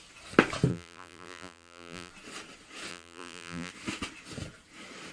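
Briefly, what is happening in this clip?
Tissue paper rustling and crumpling as a hand rummages through a cardboard box of wrapped telescope eyepieces.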